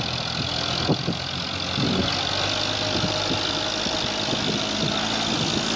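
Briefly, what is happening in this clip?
Massey Ferguson 240's three-cylinder diesel tractor engine running under heavy load, pulling a loaded trolley.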